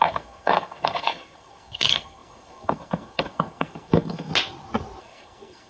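Small plastic toys and playset parts being handled and knocked together: a run of light taps and clicks at irregular spacing.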